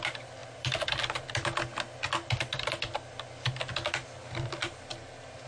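Typing on a computer keyboard: irregular clusters of keystroke clicks, dying away about five seconds in.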